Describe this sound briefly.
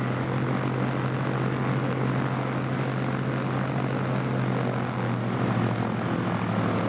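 Douglas C-47 (DC-3) twin radial piston engines, Pratt & Whitney R-1830s, running at low power with the propellers turning as the aircraft taxis.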